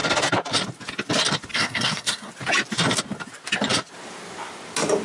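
Thin sheet metal being bent by hand over the jaws of a bench vise, flexing and knocking against the vise in a series of irregular short clanks and rattles. The clanks stop about three and a half seconds in, with one more about a second later.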